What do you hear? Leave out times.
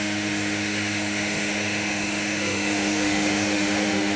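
Engine of a Lesco commercial walk-behind lawn mower running at a steady speed as the radio-controlled mower drives across the lawn.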